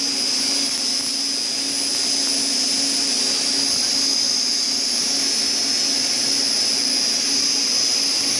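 Steady, loud whoosh of cooling fans in an electrical equipment room, carrying a constant low hum and a high-pitched whine.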